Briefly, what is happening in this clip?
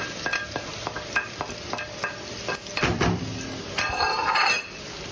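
Chopped peppers, onion and garlic sizzling in oil in a frying pan while a utensil stirs them, tapping and scraping against the pan many times.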